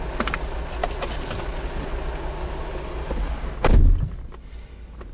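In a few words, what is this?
car door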